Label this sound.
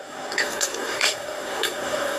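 ladle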